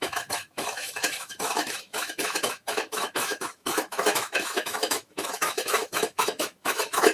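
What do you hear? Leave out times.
Hand squeezing and folding a foamy slime mix in a glass bowl: a dense run of wet squishes and crackles.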